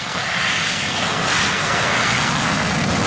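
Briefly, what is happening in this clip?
F-35B Lightning II's Pratt & Whitney F135 jet engine holding at low power with a steady high whine.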